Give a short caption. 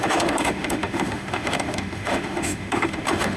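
Irregular light clicks and taps of fingers handling an inkjet printer's plastic chassis, flat ribbon cable and wiring plugs, over a faint steady hum.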